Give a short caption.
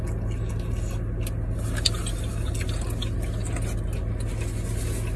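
A man chewing a bite of chicken nugget with his mouth closed.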